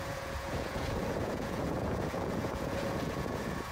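Wind on the microphone and a steady rushing noise, with a faint hum that comes and goes.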